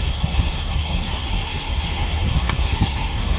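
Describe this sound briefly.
Freehub of an Elite ENT 50mm disc rear wheel buzzing steadily as the road bike coasts downhill at around 35 km/h, under wind noise on the action-camera microphone and tyre rumble on patched asphalt.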